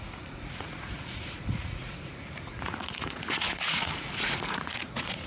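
Crunching in packed snow, like footsteps, quiet at first and then louder, with the loudest crunch about three and a half seconds in.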